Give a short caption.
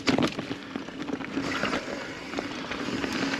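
Kona Process X mountain bike descending a rough trail: tyres on dirt and rock, with the frame and chain rattling and many sharp clacks from impacts.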